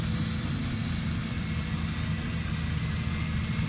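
Volvo EC210B excavator's diesel engine running steadily under load while the machine works, swinging and emptying its bucket of soil into a dump truck.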